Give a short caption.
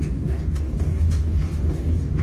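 Steady low rumble of a moving passenger train heard from inside the carriage, with faint clicks and rattles over it.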